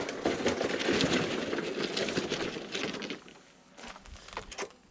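A petrol push lawn mower with its engine off being rolled along: its wheels, plastic deck and handle rattle and clatter steadily over concrete and gravel, then the noise drops to a few scattered clicks about three seconds in.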